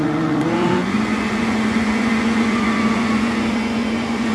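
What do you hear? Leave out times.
Countertop blender switched on, blending a thick mixture of cream and sweetened condensed milk.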